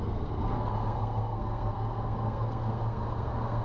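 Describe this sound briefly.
Ural logging truck's YaMZ-238 V8 diesel running steadily as the truck drives along.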